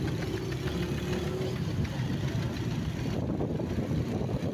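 Steady engine and road noise of a moving bus, heard from inside the cabin.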